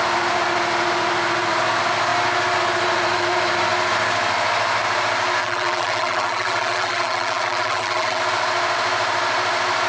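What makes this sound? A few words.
motorcycle engine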